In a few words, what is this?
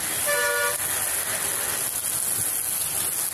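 vehicle horn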